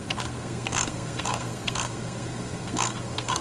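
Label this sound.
computer mouse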